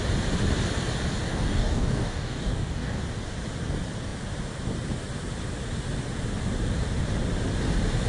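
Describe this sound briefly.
Big ocean waves breaking against coastal rocks, a continuous wash of crashing, churning white water, with wind rumbling on the microphone.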